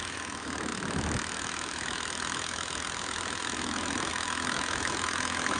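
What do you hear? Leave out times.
ATV (four-wheeler) engine running under way on a gravel track, with tyre and wind noise.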